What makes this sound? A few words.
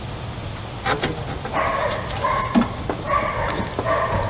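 dog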